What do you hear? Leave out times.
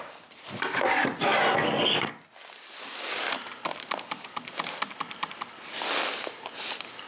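A Holley four-barrel carburetor being turned over and handled on a wooden workbench.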